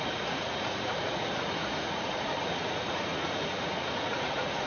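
Steady machine noise of a garment factory floor: an even, unbroken din.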